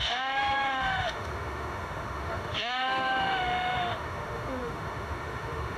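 Sheep bleating twice, two long calls each held at a steady pitch for about a second, the second a little longer.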